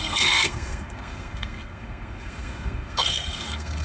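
Outdoor standpipe water tap being turned on: two short hissing bursts of water from its bare threaded outlet, about half a second in and again near the end.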